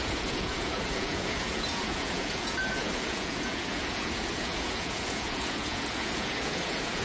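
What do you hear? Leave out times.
Heavy thunderstorm rain pouring down steadily, swelling louder in a couple of gusts. A hanging metal tube wind chime rings with scattered soft high notes.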